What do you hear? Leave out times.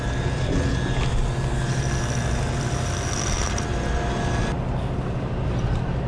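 Steady low drone of a large fishing boat's machinery running, with a faint steady whine on top.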